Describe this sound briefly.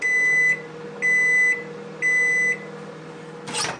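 Daewoo combination microwave oven in use. The door shuts with a few knocks, and the control buttons are pressed with short beeps.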